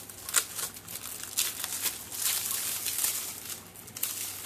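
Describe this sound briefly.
Clear plastic packing wrap crinkling and rustling as it is pulled off a new machine by hand, a dense run of small crackles.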